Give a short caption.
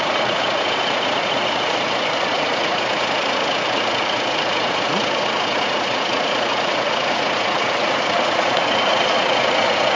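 Parked trucks' diesel engines idling, a steady mechanical noise.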